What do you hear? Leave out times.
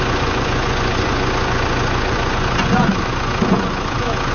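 Tractor diesel engine running steadily as the New Holland's front-loader bucket is used to press wooden fence stakes into the ground.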